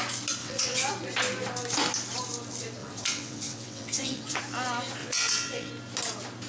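Metal spoon stirring dry muesli (rolled oats, nuts, seeds and dried fruit) in a large stainless steel pot, with irregular clinks and knocks of the spoon against the pot.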